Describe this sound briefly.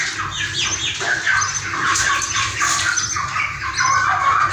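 A flock of budgerigars chattering and chirping without pause, with a few louder bursts of fluttering wings.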